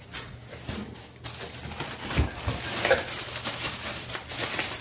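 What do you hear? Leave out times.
Handling noise from unpacking: plastic packaging rustling and crinkling, with irregular light knocks and clicks of parts and cardboard being moved.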